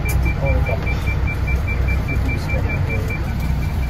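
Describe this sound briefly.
Highway coach's diesel engine idling while parked, a steady low rumble heard from inside the cabin, with a faint steady high-pitched tone over it.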